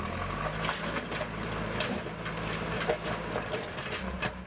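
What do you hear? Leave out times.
Backhoe loader's diesel engine running under load as its front bucket pushes soil and stones, with scattered sharp cracks and crunches of rock and wood under the bucket.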